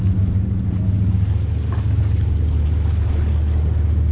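Motorboat engine running with a steady low hum that shifts slightly lower in pitch about one and a half seconds in.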